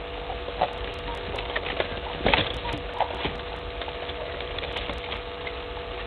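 Elephants drinking at a waterhole: faint, scattered drips and small splashes of water from their trunks, with a few louder splashes in the middle, over a steady faint hum.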